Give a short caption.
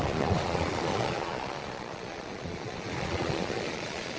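Mediterranean sea waves breaking and washing up the beach.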